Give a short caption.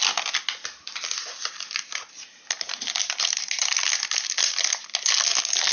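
Foil trading-card pack wrappers being torn open and crinkled by hand.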